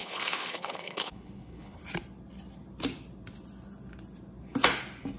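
Silver foil trading-card pack being torn open: one loud crinkly rip lasting nearly two seconds. Then a few faint, short swishes of the cards being slid and handled.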